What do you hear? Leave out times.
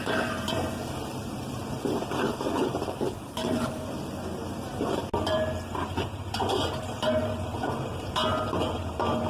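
Sliced onions sizzling in hot oil in a metal pot while they fry towards brown. A spoon stirs them, scraping and knocking against the pot many times at irregular intervals.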